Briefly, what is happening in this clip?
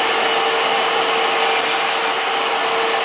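Cable-processing machinery on an extrusion line running: a steady mechanical hiss with a constant whine.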